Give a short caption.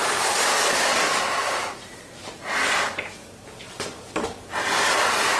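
A small wooden workbench handled on a wooden floor: three stretches of wood scraping and rubbing, with a few light knocks between them.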